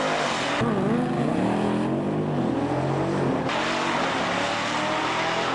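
A sport bike and a Dodge Challenger muscle car launching in a drag race, their engines revving hard and climbing in pitch as they accelerate. The pitch rises and falls, and the sound changes abruptly twice, about half a second in and again about three and a half seconds in.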